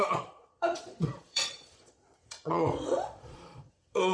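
Short wordless vocal outbursts from two people burning from very hot chilli curry: gasps, groans and coughs, about five brief bursts with pauses between.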